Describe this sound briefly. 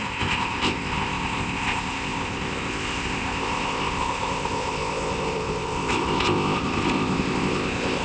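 JCB 3DX backhoe loader's diesel engine running as the machine works and drives closer, growing steadily louder.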